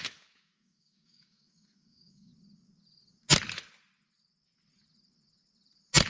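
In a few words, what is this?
rifle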